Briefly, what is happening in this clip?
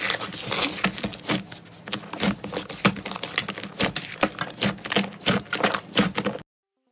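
Hands squeezing and pressing slime, making sticky clicks and pops.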